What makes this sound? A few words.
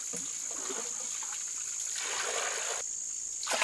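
pouring water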